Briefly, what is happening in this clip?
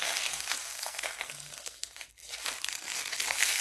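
Crinkling and crumpling of a trading-card pack wrapper: a dense run of crackles with a few brief lulls.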